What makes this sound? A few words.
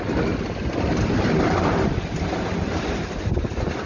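wind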